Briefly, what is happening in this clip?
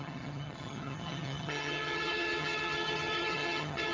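Bus driving over a bridge, heard from inside: a steady engine and road rumble.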